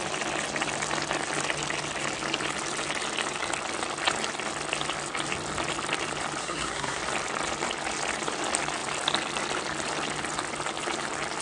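Chicken adobo simmering in its soy sauce and vinegar braise, the sauce bubbling and popping steadily as it reduces and thickens.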